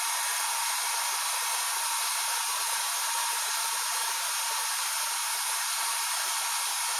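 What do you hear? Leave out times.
Vacuum pump running steadily, a constant whir and hiss, as it pumps down the glass jar so the water inside boils at low pressure.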